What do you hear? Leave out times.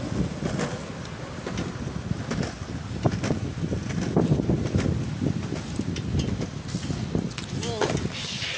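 Skateboard wheels rolling over concrete with wind buffeting the microphone, and sharp clicks over the pavement joints.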